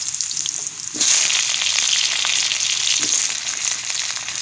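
Potato chunks frying in mustard oil in an iron karai, a steady sizzle that grows clearly louder about a second in.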